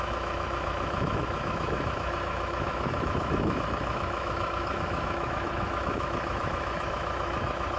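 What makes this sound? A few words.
backhoe engine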